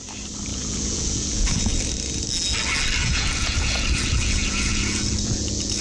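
A spinning reel being cranked while a hooked bass is reeled in on a bent rod, with knocks from handling the rod and wind rumbling on the microphone. A steady hiss sets in about two and a half seconds in and eases off near the end.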